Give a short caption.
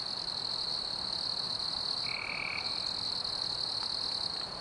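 Continuous high-pitched chorus of calling insects and frogs.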